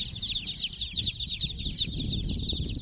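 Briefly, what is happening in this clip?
A crowd of baby chicks peeping all at once: a dense, unbroken chorus of high cheeps with no pause.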